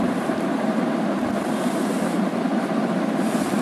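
Steady background din of a busy cloth market shop, with two brief soft rustles of fabric being handled about one and a half and three and a half seconds in.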